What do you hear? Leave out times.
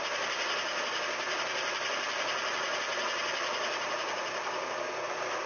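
Bridgeport milling machine running with a boring head cutting a counterbore in a two-stroke engine cylinder.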